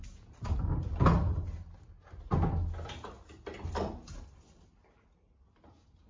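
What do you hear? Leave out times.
Sliding glass patio door being worked in its new frame.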